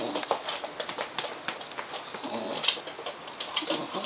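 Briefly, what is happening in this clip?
A Bedlington terrier making funny, low, wavering vocal noises several times, close to a cooing grumble, mixed with sharp clicks and taps of claws and metal around a wire crate on a tiled floor.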